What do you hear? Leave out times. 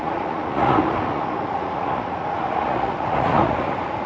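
Kobe City Subway 6000 series train running, heard from inside the car: a steady rumble of wheels on rail with occasional clicks over rail joints.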